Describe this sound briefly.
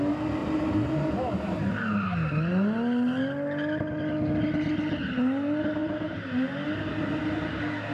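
Red BMW E30 3 Series spinning on tarmac: its engine held high in the revs, rising and falling constantly with a few sharp dips, over the steady screech of the spinning rear tyres.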